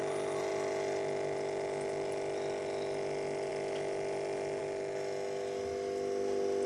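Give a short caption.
Steady electrical hum from the aquarium's equipment: several pitched tones held level throughout.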